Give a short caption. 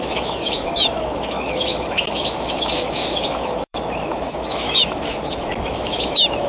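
Small birds chirping and singing: many short, high, varied calls, some sliding downward, over a steady background hiss.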